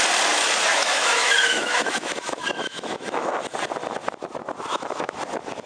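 Go-kart engines running as the karts lap the track: a steady dense drone for about two seconds, with a short rising whine as one revs, then choppy and uneven with irregular crackles.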